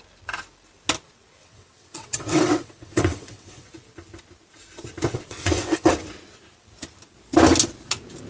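An opened UPS unit's case being handled and turned over on a workbench: scattered knocks, clicks and rattles, with the loudest thump near the end as it is set back down.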